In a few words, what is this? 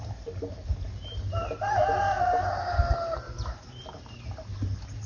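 rooster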